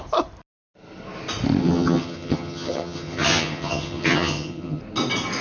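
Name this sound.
dog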